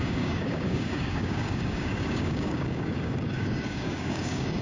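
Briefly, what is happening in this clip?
Double-stack intermodal freight cars rolling past. The steel wheels on the rails make a steady, loud running noise.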